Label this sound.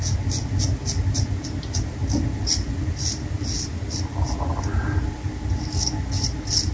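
safety razor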